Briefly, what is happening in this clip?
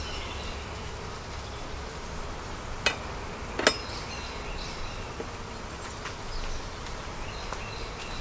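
Honeybees buzzing over an opened hive as it is smoked.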